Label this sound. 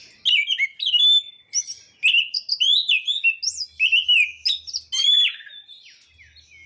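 thrush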